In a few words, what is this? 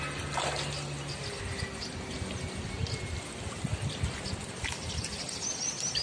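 bird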